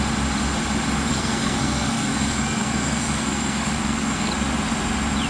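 Diesel train engine idling steadily: a low, even drone with a thin high whine over it.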